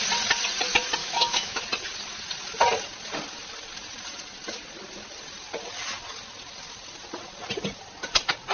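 Wet coconut paste poured onto a hot tempering of oil, mustard seeds, curry leaves and dried red chillies in a metal kadhai, sizzling loudly at first and dying down over a few seconds. A metal spatula then stirs and scrapes the pan, with sharp clinks near the end.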